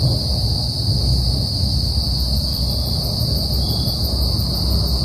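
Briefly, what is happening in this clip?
Industrial production noise: a constant high-pitched whine over a low rumble, steady throughout.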